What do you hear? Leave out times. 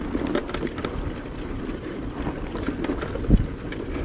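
Bicycle being ridden, heard from a camera on the bike: a steady rumble of tyres and wind on the microphone.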